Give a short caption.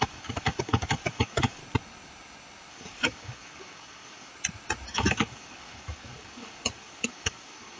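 Computer mouse clicking.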